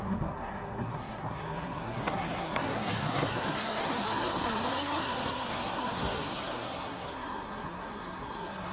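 Rebuilt CSX diesel locomotive approaching with a steady low engine hum. A rushing hiss swells up in the middle and fades again.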